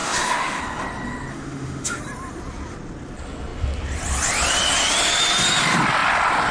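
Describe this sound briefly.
ZD Racing EX07 1/7-scale electric RC supercar at speed: its motor and drivetrain give a high whine that climbs in pitch as it accelerates.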